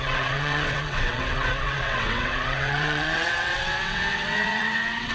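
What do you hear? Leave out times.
Drift car's engine revving hard, heard from inside the cabin, its pitch climbing and dropping back several times as the driver works the throttle and gears, over a hiss of squealing tyres.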